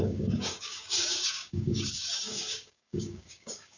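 Marker pen writing a word on a white board: a series of faint, short, irregular strokes.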